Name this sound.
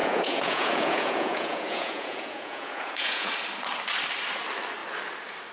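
ice skates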